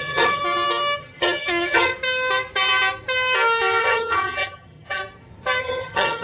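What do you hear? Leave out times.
Tour buses' multi-tone 'basuri' telolet air horns playing tunes: loud runs of steady notes that step from pitch to pitch, several horns overlapping.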